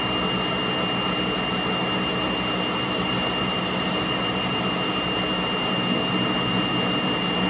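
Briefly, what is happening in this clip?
Metal lathe running at speed with a steady high-pitched whine while a boring bar cuts a land inside the spinning bullet-mold cavity.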